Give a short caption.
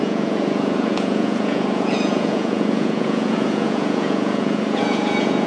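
Steady low hum, like engines running, with scattered short bird chirps over it.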